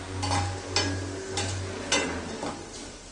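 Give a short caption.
A metal spatula stirs and scrapes chilli pickle powder frying with ginger and garlic in coconut oil in a stainless steel pan.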